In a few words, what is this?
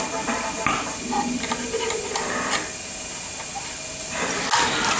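television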